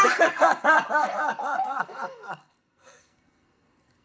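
A person laughing: a quick run of about ten short 'ha' notes at roughly four a second, lasting about two and a half seconds before it stops.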